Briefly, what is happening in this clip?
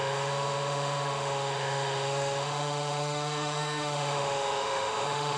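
Old Stihl 070 two-stroke chainsaw running at high revs under load, ripping lengthwise through a hardwood log to slice off lumber. The engine note dips briefly a few times in the cut.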